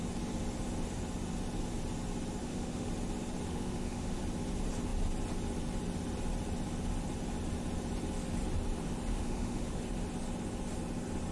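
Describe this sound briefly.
Interior of a Belkommunmash BKM 333 articulated trolleybus under way: a steady hum of the electric drive over road and body rumble.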